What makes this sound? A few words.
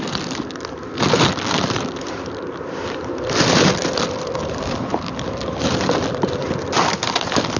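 plastic bag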